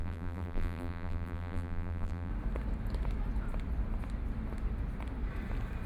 Taipingqiao Park, Shanghai - Footsteps
Footsteps, The distant sound of construction sites, Traffic Sound, Binaural recording, Zoom H6+ Soundman OKM II